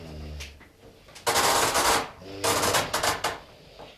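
Rummaging in a kitchen cupboard under the sink: two loud bursts of rattling and clattering, about one and a half seconds in and again near three seconds, after a short low-pitched sound at the start.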